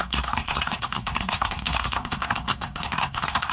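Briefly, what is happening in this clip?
Fast, continuous typing on a COX Galleon CNC aluminium mechanical keyboard fitted with NovelKeys x Kailh Box Jade thick clicky switches.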